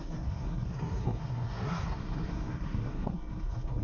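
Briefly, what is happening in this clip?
Motorcycle engine running under way, largely covered by a loud, steady rumble of wind buffeting the microphone while riding.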